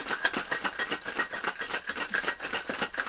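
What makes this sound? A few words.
cocktail shaker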